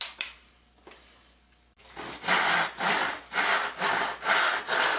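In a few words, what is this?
hand saw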